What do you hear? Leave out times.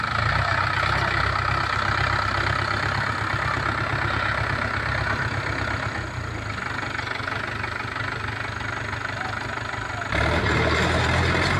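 Tractor engine running steadily while pulling a rotary tiller through a ploughed field. The sound changes abruptly several times.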